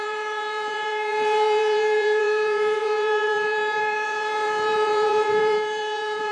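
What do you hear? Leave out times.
ASC T-135 AC/DC rotating mechanical warning siren sounding a steady single alert tone as its horn turns, the loudness swelling and easing as it sweeps round.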